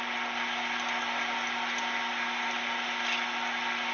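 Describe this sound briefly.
1440K metal lathe running steadily with a constant hum while a tailstock drill bores into stainless steel, throwing long stringy chips.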